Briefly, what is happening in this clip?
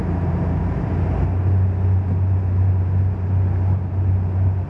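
Small harbour ferry's engine running steadily under way, a loud low drone with the wash of its wake, its pitch shifting slightly a couple of times.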